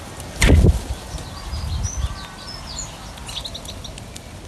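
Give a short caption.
Two short whooshes of wings flapping as young starlings come and go at a hanging mesh feeder.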